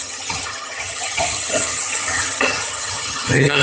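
Onion, garlic and tomatoes sizzling in hot oil in a cooking pot, stirred with a wooden utensil that knocks lightly against the pot a few times. A brief louder sound comes near the end.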